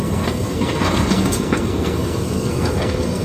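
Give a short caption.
Excavator's diesel engine running steadily under working load, getting louder for a stretch early on, with scattered knocks as the machine grades and scrapes the ground.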